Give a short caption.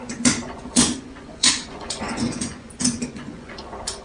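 Scattered light metallic clicks and scrapes of circlip pliers and a steel circlip being worked into its groove inside a rear brake caliper's piston bore.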